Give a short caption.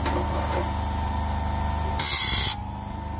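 Electric grinding-wheel blade sharpener running with a steady hum.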